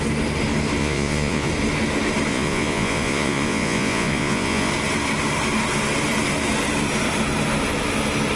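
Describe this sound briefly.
Four-engine C-130 Hercules turboprops running on the ground, a steady drone with several held pitches.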